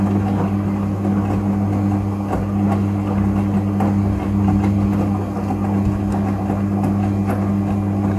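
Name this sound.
washing machine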